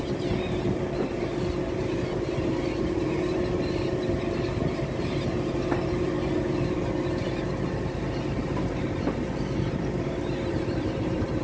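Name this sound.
boat engine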